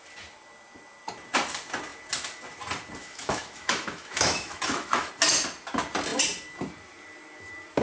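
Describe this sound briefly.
Kitchen demolition: irregular knocks, bangs and clatter of wood and metal being pried and handled.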